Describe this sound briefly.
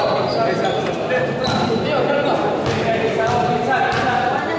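A basketball game in a large indoor hall: the ball bouncing on the court with repeated short knocks.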